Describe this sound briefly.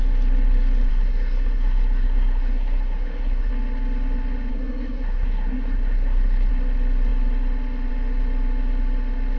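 A sailboat's inboard auxiliary engine running steadily under way, a constant drone over a heavy low rumble.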